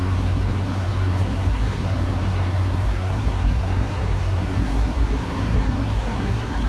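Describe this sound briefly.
Steady low hum with an even hiss over it, while beer runs into an aluminium can through a bottom-filling wand.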